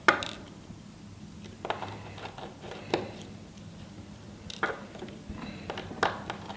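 Small, sharp clicks and taps of a precision screwdriver on the tiny metal screws and cover bracket of an iPhone 6 camera cover as it is unscrewed: about five clicks, roughly a second and a half apart, with faint scratching between.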